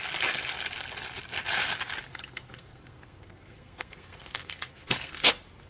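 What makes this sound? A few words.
plastic bag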